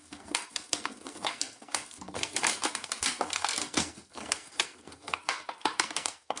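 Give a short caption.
An empty 2-litre plastic bottle crackling, crinkling and knocking on a wooden floor as a Shiba Inu bites it and pushes it about. It makes a rapid, irregular run of crinkles and clicks.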